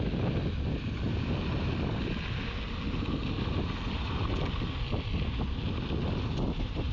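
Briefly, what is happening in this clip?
Wind buffeting a GoPro's microphone while a mountain bike rolls along a dirt desert trail, with tyre noise and occasional clicks and rattles from the bike over bumps.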